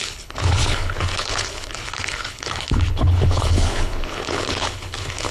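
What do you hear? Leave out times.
Hands squeezing and crushing blocks of MagKing gym chalk coated in cornstarch, making irregular crunches and the squeak of packed cornstarch.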